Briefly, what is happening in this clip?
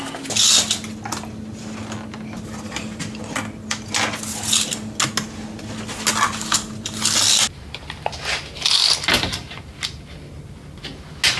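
A motorhome drives past.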